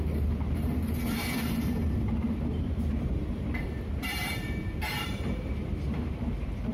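Suburban EMU local train running on the rails: a steady low rumble and rattle of the coach, with three short high-pitched bursts about one, four and five seconds in.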